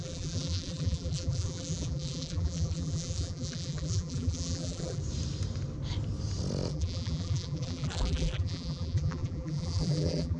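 Day-old French Bulldog puppies suckling at their mother's teats: a busy run of wet snuffling and suckling noises over a steady low rumble, a brief sharp click about seven and a half seconds in, and a short pitched grunt near the end.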